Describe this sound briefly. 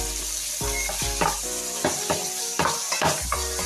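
Chopped onion, garlic and chives sizzling in olive oil in a metal pot as they sauté. A wooden spoon stirs them, knocking against the pot in frequent sharp clicks.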